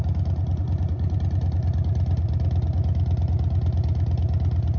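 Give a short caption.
Harley-Davidson Breakout's 103-cubic-inch V-twin running just after starting, a steady low rumble throughout.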